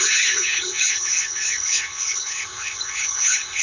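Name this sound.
chain sharpener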